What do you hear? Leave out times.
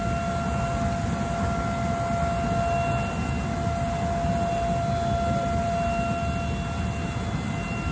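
The Soda Springs captive geyser in full eruption, its water jet making a continuous rushing roar. A steady whistle-like tone rides over it throughout.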